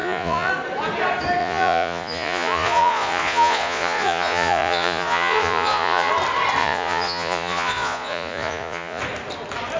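Basketball game sounds in a gymnasium: the ball bouncing on the hardwood floor and sharp impacts from the court, under continuous overlapping chatter of spectators.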